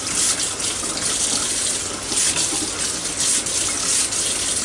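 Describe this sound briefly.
Kitchen faucet running steadily into a stainless steel sink as ears of corn are scrubbed with a brush under the stream.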